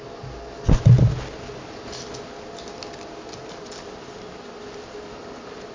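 Two quick, sharp knocks on a wooden tabletop a little under a second in, followed by faint light clicks and rustles of card handling.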